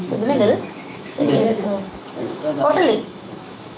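Soft, broken-up speech: three short spoken phrases with pauses between them, quieter than the talk just before and after.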